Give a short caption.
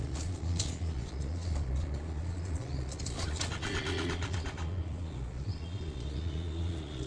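Rose-ringed parakeet and its chicks at a wire cage, over a steady low rumble.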